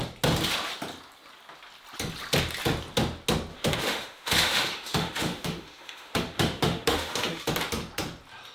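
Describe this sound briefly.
Ice rattling and knocking in a bathtub of ice water: first a continuous rushing rattle.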